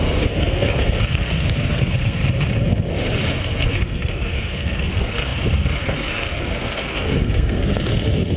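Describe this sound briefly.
Steady low rush of wind buffeting the microphone of a camera carried by a skier moving fast downhill, mixed with the hiss of skis running over snow.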